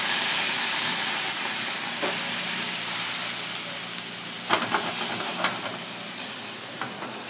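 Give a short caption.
Sea robin (gurnard) fillets sizzling as they fry in oil in a small pan over a gas flame.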